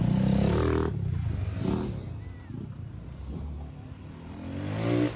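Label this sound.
motorcycle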